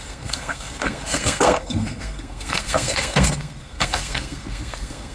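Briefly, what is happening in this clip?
Things being handled and shifted about.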